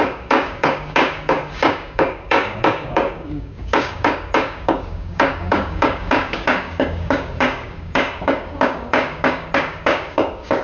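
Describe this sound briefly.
Mallet knocking on a cylinder liner in an Isuzu Panther diesel engine block, tapping the liner down into its bore.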